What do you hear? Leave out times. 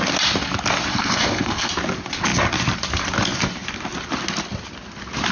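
Yorkshire terrier rummaging in a handbag.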